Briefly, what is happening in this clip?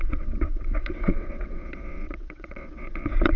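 Trail motorcycle engine running at low revs, under a heavy low wind rumble on the microphone, with many short knocks and rattles throughout.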